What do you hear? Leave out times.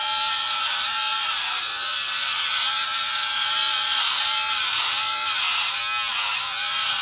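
Braun XT5 electric trimmer buzzing steadily as it is run through short head hair. Its pitch dips briefly over and over.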